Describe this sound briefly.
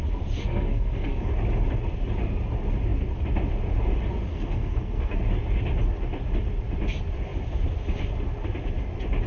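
Passenger train running along the line, heard from inside the carriage: a steady low rumble of wheels on rails, with scattered faint clicks.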